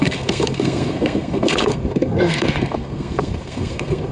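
Scattered clicks, knocks and rustling from hands handling a small black sea bass and tackle on the plastic deck of a fishing kayak.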